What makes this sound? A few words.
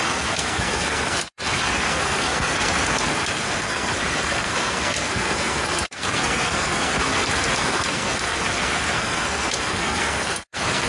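rain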